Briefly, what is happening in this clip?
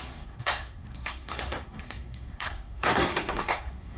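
Hard plastic toy guns clacking and knocking as they are handled, set down and picked up.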